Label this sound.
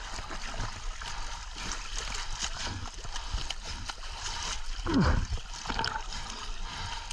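water splashing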